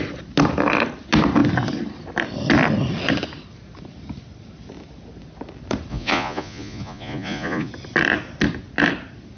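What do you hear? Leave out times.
Plastic toy animal figures knocking against a hardwood floor as they are moved by hand.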